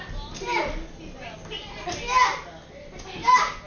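Children shouting and yelling in rough play, in short wordless bursts, the loudest yells about two and a half and three and a half seconds in.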